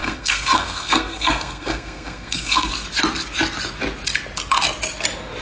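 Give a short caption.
Crushed and hard ice being crunched between the teeth.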